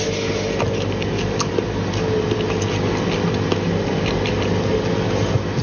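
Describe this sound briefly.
Cutlery clicking and scraping on a dinner plate as a knife and fork work at the food, over a steady low hum.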